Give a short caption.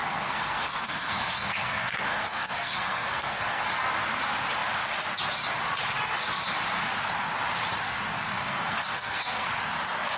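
Stream water flowing with a steady, faint rush, and a small bird calling in three bursts of quick, high chirps that fall in pitch.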